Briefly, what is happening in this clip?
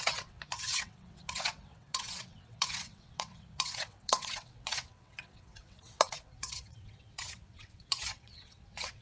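Sliced pig intestine being mixed with seasoning by hand in a stainless steel bowl.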